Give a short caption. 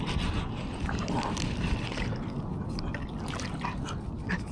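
Baitcasting fishing rod and reel handled right at the microphone.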